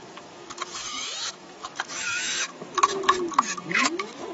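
Cordless drill/driver running in two short bursts of about half a second each, driving screws that fasten a speaker driver to a 3D-printed plastic enclosure, with light clicks between the bursts.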